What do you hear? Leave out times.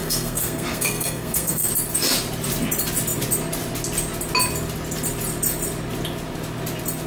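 Close-up eating sounds: noodles slurped and chewed, with metal forks clicking and scraping against bowls, one clink ringing briefly.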